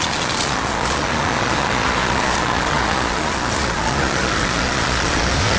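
Street traffic ambience: a steady wash of road noise, with a vehicle engine drawing closer and getting louder near the end.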